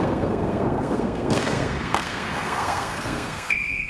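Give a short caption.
Skating noise: wind rumbling on the microphone of a moving skater's camera, with skate blades on ice.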